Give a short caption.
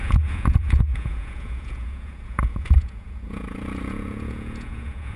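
BMW F800GS parallel-twin engine running and revving up and down on a rough dirt track, under wind buffeting on a helmet-mounted microphone. Frequent knocks and rattles come from the bike and rider jolting over stones and ruts.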